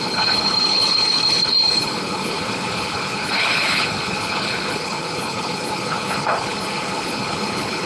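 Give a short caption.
Sound decoder in a Hornby OO-gauge BR Standard Class 2MT steam locomotive model playing its sounds through the model's speaker as the goods train draws to a stand.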